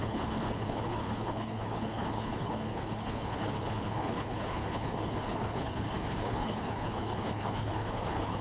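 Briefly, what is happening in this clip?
Steady drone of a T-10M light aircraft's piston engine and propeller in flight, heard inside the cockpit, with airflow noise over the cabin.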